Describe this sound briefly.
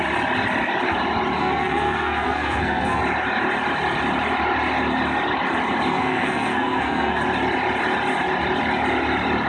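Boat travel lift's engine running steadily.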